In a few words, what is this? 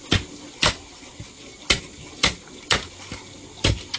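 knocks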